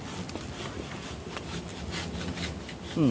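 Hand saw cutting through a tree branch, a series of irregular rasping strokes.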